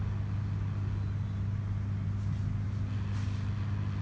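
Steady low electrical hum throughout, with a couple of faint, brief hisses in the middle.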